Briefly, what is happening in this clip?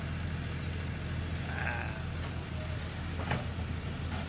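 Eicher 485 tractor's diesel engine running hard under load as it strains to pull a heavily loaded brick trolley, front end rearing up.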